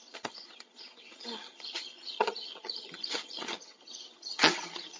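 Chickens clucking and chirping, with several sharp knocks and clatters close by, the loudest about four and a half seconds in.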